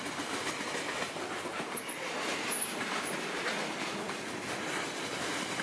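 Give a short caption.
Container freight train's wagons rolling past close by, a steady rumble of steel wheels on rail with a continuous clickety-clack of wheels over the rail joints.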